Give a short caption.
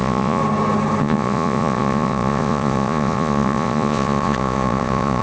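Commercial electric meat grinder running steadily with a hum and a thin high tone. Already-minced meat is being fed through it again to grind it finer, to a sausage-like paste.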